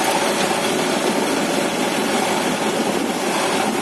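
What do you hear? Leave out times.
Diesel engines of a JCB backhoe loader and a John Deere tractor idling steadily.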